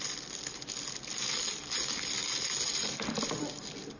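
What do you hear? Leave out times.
Clear plastic packaging crinkling and rustling as bagged marble mesh fidget toys are handled.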